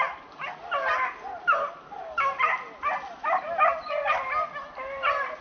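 A pack of beagles baying on a rabbit's trail: several dogs calling over one another, one short drawn-out call after another.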